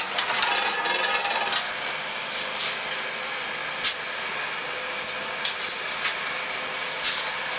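A shovel scraping and scooping damp concrete mix off a concrete floor, with a few sharp knocks, over the steady hum of running machinery.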